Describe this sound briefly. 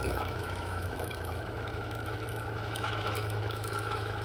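Motorcycle engine running at a steady pace while riding a dirt road, with light rattles and ticks over the engine's hum.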